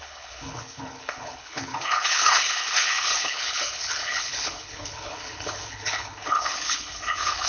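Wooden spatula stirring and scraping minced chicken breast around a nonstick wok as it fries, over a steady sizzle. The scraping starts about half a second in and gets louder about one and a half seconds in.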